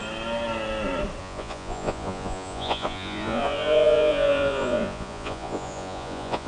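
Red deer stag roaring during the rut: two long, deep, moaning roars a couple of seconds apart, the second louder. A few short sharp clicks sound between and after them.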